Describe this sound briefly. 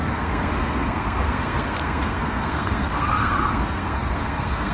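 Outdoor urban ambience: a steady low rumble of distant traffic.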